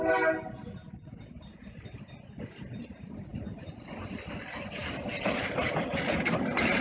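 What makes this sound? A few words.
locomotive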